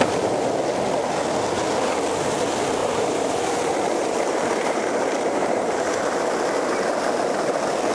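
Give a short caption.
Skateboard wheels rolling on asphalt: a steady rumbling roar of riding.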